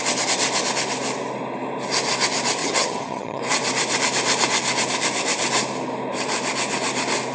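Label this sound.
scouring pad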